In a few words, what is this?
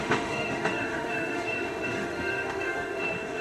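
train horn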